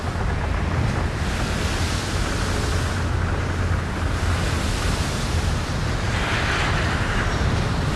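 Steady, loud rushing noise over a low rumble, swelling briefly in its higher part about six and a half seconds in.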